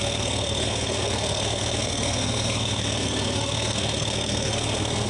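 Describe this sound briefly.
John Deere tractor engine idling steadily, with a steady high whine over the low engine hum.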